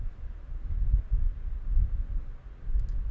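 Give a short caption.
A few soft clicks, as of a computer mouse.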